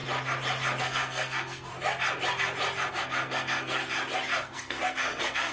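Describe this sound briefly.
Small hand file rasping back and forth across a 14k gold ring braced on a wooden bench pin, quick steady strokes shaping the band.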